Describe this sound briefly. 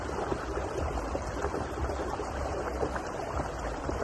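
Shallow rocky stream running steadily over stones.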